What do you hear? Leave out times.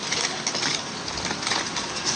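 Handling of a small cardboard cube box with a clear plastic insert: light rustling and scattered clicks as the puzzle cube is slid out.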